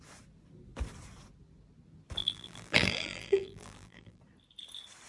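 Rustling of cloth and soft knocks as a cat paws at fabric on a person's lap, with a few short scuffles and the loudest rustle about two and a half seconds in.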